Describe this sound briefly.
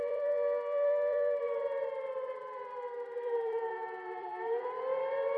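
Civil-defence air-raid siren sounding the attack warning.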